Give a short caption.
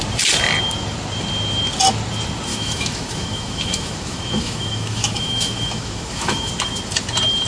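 Metal tool clicking and scraping against a Kia Sedona front brake caliper while pushing the caliper piston back.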